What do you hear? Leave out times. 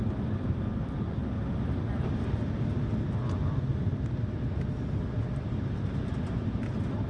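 Steady cabin noise inside an Embraer 170 airliner on final approach: the rush of its twin CF34 turbofan engines and the airflow over the lowered flaps, holding an even level, with a faint steady hum over it.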